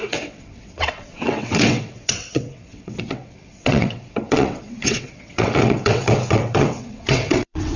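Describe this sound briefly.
Hard plastic parts of a knife and cutlery storage rack being handled, giving irregular knocks, clicks and rattles.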